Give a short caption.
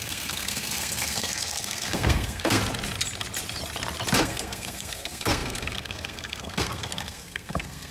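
Small toy tricycle rolling over a tiled floor: a steady rattle with a fine, fast ticking.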